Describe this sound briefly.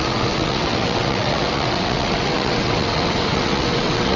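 Arsoma EM280 flexographic label printing press running: a steady, loud mechanical noise with a faint high whine and a mid-pitched hum that fades in and out.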